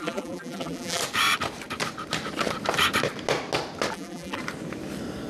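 Handling noise: a run of sharp clicks and knocks with a short scuff, starting about a second in and dying away after about three seconds.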